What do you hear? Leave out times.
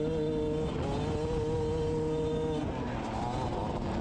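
Outlaw 250 dirt kart engine, heard from on board, revving up on each straight and falling back as the throttle is lifted for the corners, several times over, with wind and dirt rumble underneath.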